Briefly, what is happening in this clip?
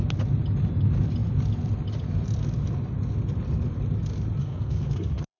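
Steady low rumble of a car driving, road and engine noise heard from inside the cabin, with a couple of faint clicks.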